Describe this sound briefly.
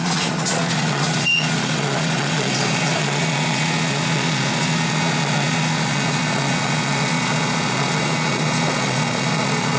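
Hot air rework station running with a steady hum from its blower while its nozzle preheats a laptop's display panel.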